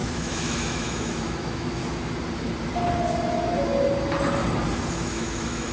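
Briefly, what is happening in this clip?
R68 subway train at a station platform.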